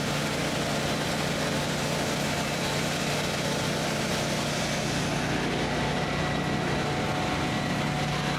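Steady, loud machine noise from the engine-driven ice blower, with crushed ice rushing out through its large hose to make artificial snow.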